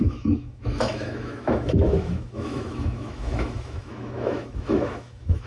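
Face being patted and rubbed dry with a plush towel: irregular soft rustling and dabbing. A dull knock about two seconds in is the loudest sound.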